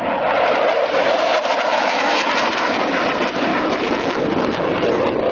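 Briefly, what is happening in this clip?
MiG-29 fighter jet flying a display pass, its twin turbofan engines making a loud, continuous jet noise.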